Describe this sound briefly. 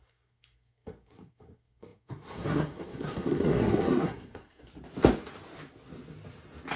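A large cardboard shipping box being opened by hand: a knife slitting the packing tape, cardboard rustling and scraping, and a scatter of sharp knocks and taps as the flaps are worked.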